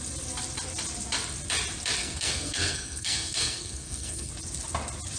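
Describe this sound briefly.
Breaded sea trout fillets frying in a pot of hot oil: a steady sizzling hiss.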